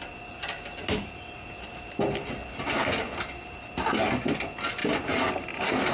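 A sharp knock about half a second in, then irregular bouts of clattering and scraping as objects are handled.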